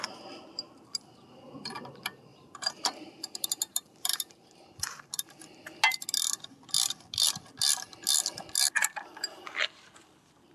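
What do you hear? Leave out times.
Ratchet wrench clicking in repeated short runs as it turns and tightens the propeller nut onto an outboard motor's prop shaft.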